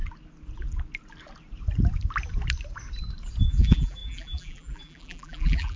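Small lake waves lapping and splashing against shoreline rocks, in uneven surges, the louder ones about one and a half, three and a half and five seconds in. Birds chirp thin high notes in the background.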